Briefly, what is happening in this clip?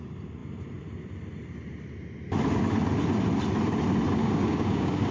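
Kartar 4000 combine harvester running in a rice field: a steady engine and machinery drone.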